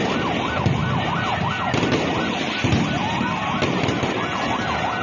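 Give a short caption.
Fireworks going off non-stop: many whistling fireworks rising and falling in pitch over dense crackling.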